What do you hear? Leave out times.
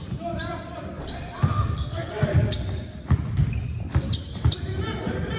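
A basketball bouncing on a hardwood gym floor as players dribble and run, mixed with indistinct shouting from the players, all echoing in a large gym.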